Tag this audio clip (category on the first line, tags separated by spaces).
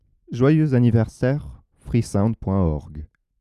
Speech > Solo speech
2025 20s France FR-AV2 freesound20 French male multi-take Shure SM58 Tascam